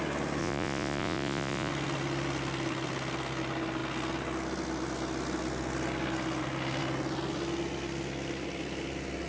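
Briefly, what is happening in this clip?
Sonalika DI 750 III tractor's diesel engine running steadily under heavy load as it drags a disc harrow through deep sand.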